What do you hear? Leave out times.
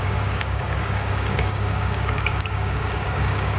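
Rice and shrimp frying in a stainless steel pot, stirred with a wooden spatula: a steady sizzle with scraping and scattered ticks.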